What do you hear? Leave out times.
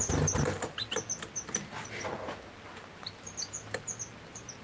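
Canaries calling: a quick run of about ten short chirps that fall in pitch, later a scatter of faint, high chips.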